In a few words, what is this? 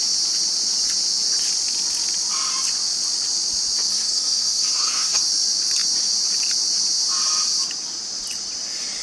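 chicken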